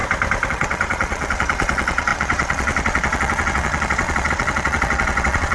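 Tractor's diesel engine running steadily while it drives a mounted sprayer pump, with a rapid, even pulse.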